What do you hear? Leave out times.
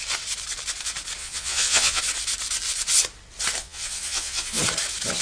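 A paper towel damp with isopropyl alcohol rubbed briskly back and forth over the flat aluminium base of a CPU heatsink, wiping off old thermal paste.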